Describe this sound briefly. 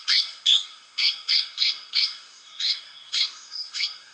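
Blossom-headed parakeet calling: short, high-pitched calls in quick runs of about four to six, broken by pauses, with a few single calls in between.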